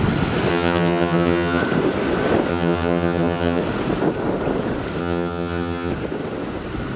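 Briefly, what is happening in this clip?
Boeing 747-400 freighter's four jet engines on the runway.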